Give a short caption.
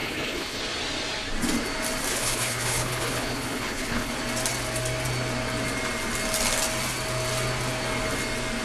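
Gray Shark vacuum cleaner running steadily while picking up a mix of small plastic spangles and bingo chips.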